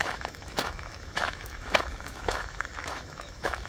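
Footsteps of a person walking on a dirt road at an even pace, about three steps every two seconds.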